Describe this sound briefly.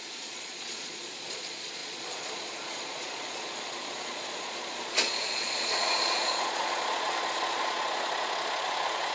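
KiHa 40 series diesel railcars running past at close range: engine and wheel noise building up, with two stretches of a high steady squeal from the running gear.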